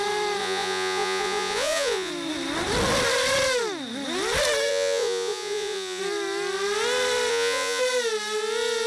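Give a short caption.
QAV250 racing quadcopter's brushless motors and propellers whining steadily, as picked up by its onboard camera.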